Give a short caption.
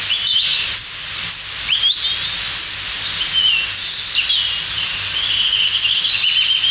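Recorded nature birdsong: many small birds chirping over a steady outdoor hiss.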